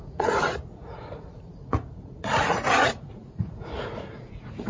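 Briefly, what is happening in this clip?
Steel brick trowel scraping sand-and-cement mortar in a series of short strokes, picking it up from the mortar board and working it on the stones, with two sharp knocks.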